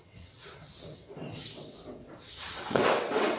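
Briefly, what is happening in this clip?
A large sheet of yellow paper being folded and creased by hand: irregular rustling and sliding swishes as the hands move across it, with a few louder swishes.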